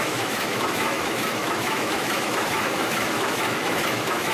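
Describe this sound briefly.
Nonwoven towel folding machine running: a steady, fast mechanical clatter.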